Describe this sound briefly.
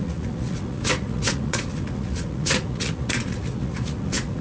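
A deck of tarot cards being shuffled by hand.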